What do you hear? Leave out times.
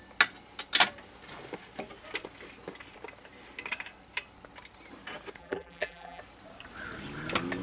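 Clinks and knocks of a glass coffee-grinder jar and an insulated steel water bottle being handled, its cap being opened.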